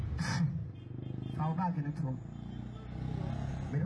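People's voices, with a short burst of speech about two seconds in, over a steady low rumble.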